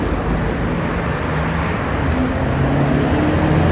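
Street traffic: a motor vehicle's engine running close by over steady road noise, its engine note climbing in a few steps.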